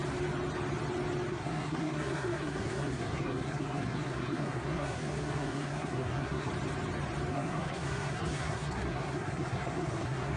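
Chili stem cutting machine running steadily: a loud, even mechanical hum with constant drone tones and no change in pace.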